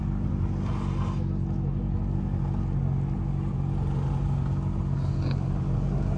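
Steady low engine hum, like a vehicle idling nearby, with faint street noise.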